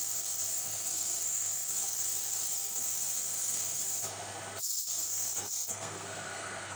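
Compressed air hissing steadily through a gravity-feed spray gun as it sprays filler primer, stopping about three and a half seconds in; a short hiss comes again near the end.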